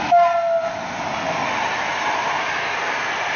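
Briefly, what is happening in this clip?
An EP07 electric locomotive hauling passenger coaches approaches, its noise growing.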